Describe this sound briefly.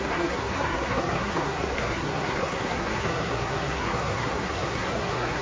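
Steady rain falling, an even dense hiss of drops that holds at one level throughout.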